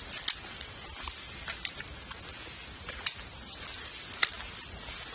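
Steady outdoor hiss with a few scattered sharp clicks from the hand-held camera being handled.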